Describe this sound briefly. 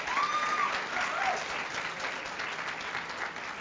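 Audience applauding.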